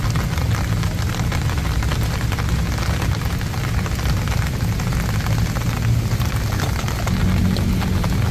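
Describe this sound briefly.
Steady heavy rain falling on wet pavement, a dense hiss of drops.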